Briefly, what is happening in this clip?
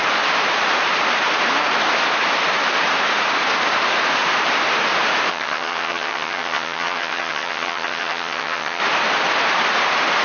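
Rain falling steadily, a constant even hiss with no breaks.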